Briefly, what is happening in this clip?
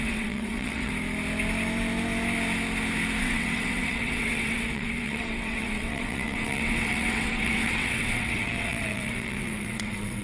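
Can-Am quad bike engine running under way, its note rising and falling again and again as the throttle is opened and eased, with steady wind and riding hiss.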